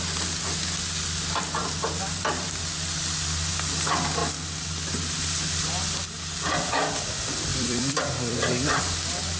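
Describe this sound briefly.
Seasoned beef steaks and sausages sizzling on a hot barbecue grill grate: a steady hiss with frequent crackles and pops.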